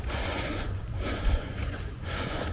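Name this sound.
footsteps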